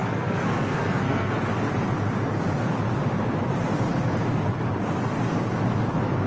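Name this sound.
noise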